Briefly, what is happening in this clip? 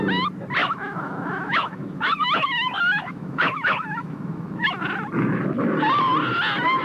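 Two dogs fighting: a small terrier yelping and whimpering in high, wavering cries while a Doberman growls.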